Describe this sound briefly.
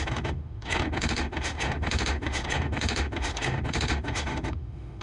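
AEG Olympia XL 501 electric typewriter running its memory correction: it backspaces and strikes each typed letter again through its correction tape to white it out.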